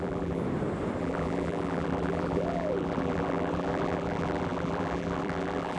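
Steady wind rushing over a camera microphone during a tandem parachute descent under an open canopy. A short rising-and-falling tone rises above the wind a little before the middle.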